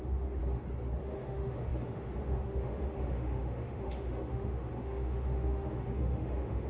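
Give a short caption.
Steady low rumble with a constant hum underneath, unchanging throughout.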